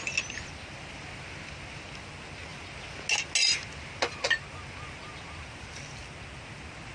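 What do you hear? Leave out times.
A few sharp clinks and taps of a metal spoon against dishes and bowls as seasoning is spooned into a mixing bowl, with quiet in between.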